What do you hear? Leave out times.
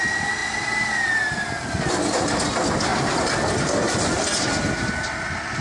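Front-loader garbage truck's diesel engine revving up and holding high to drive the hydraulics, with a whine that rises and falls as the arms lift a dumpster over the cab.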